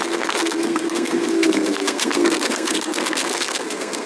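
A small hand tool striking and scraping at snow-covered grass, twigs and ground in quick irregular clicks and knocks, with a faint wavering hum underneath.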